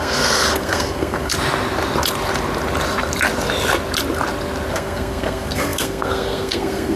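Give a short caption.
Close-miked eating sounds: chewing and biting on a chicken leg piece, with sharp wet mouth clicks and smacks at irregular intervals, over a faint steady hum.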